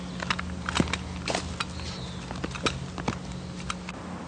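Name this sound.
twigs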